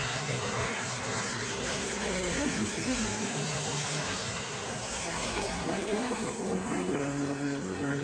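Drag car's engine running loud and steady, its pitch sliding down twice, a couple of seconds in and again about seven seconds in.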